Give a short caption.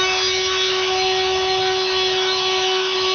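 Vonroc oscillating multi-tool with a triangular sanding pad running steadily and sanding weathered wooden planks: a steady buzz at one pitch over the scratching hiss of sandpaper on wood.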